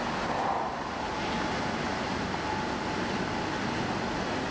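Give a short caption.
Madrid Metro train in motion: a loud, steady rumble and rush of running noise.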